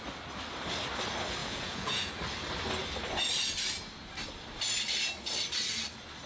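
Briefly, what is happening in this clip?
Tank cars of an oil train rolling past close by: a steady rumble of steel wheels on rail, broken by frequent short, high-pitched wheel squeals.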